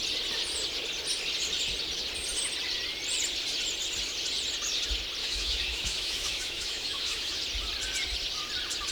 Suchy Las, road surrounding the landfill site - approaching a group of sparrows
a few bushes buzzling with sparrows from the distance
Poland, 3 February